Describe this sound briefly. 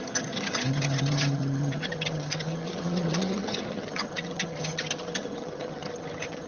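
Irregular small clicks and rattles of braided SAS cables being handled, bent and tucked against the metal chassis and parts of a rack server, with faint wavering tones underneath.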